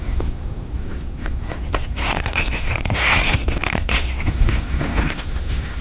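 Paper rustling and crackling as a picture book's page is handled and turned, a burst of about two seconds starting about one and a half seconds in.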